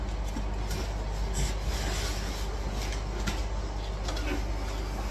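A pencil drawing on a wall: faint, short scratchy strokes, over a low steady hum.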